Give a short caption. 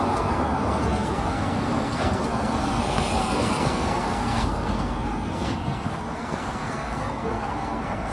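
Steady city street noise: traffic on a wet road.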